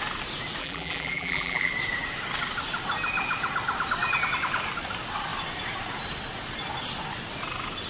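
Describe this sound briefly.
Several birds calling over a steady, high-pitched drone of insects.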